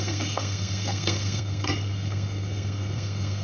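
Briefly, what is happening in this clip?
Chopped onion and tomato sizzling in oil in a nonstick kadai as they are sautéed until soft, stirred with a spatula that clicks against the pan now and then.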